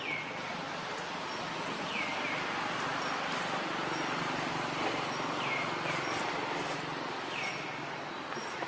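Outdoor forest ambience: a steady background hiss, and a bird repeating a short call that drops sharply in pitch, about every one to two seconds, with faint high ticks between the calls.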